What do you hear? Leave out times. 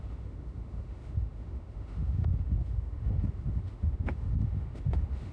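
Wind buffeting the phone microphone outdoors: an irregular low rumble that rises and falls, with a few faint clicks.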